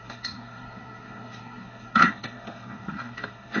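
A can of mixed vegetables being opened by hand: a few faint clicks, then one sharp metallic snap about two seconds in, over a low steady hum.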